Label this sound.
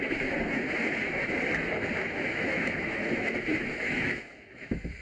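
fire hose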